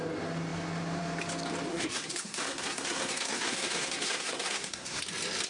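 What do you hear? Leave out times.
A garbage truck's packing mechanism crushing a washing machine.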